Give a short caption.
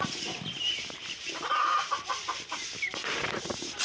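Domestic poultry calling.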